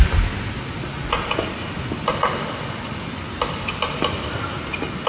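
Irregular, faint clicks of small plastic control buttons on a Varytec Giga Bar HEX 3 LED bar, about eight presses, made while stepping through the menu to set a fade program and its speed. A soft low thump comes just at the start.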